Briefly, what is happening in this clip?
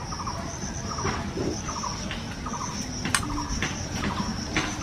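Crickets trilling on one high, steady note, with soft short clicks underneath.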